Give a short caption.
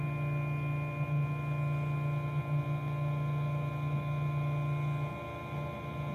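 Flashforge 3D printer running with a steady low hum.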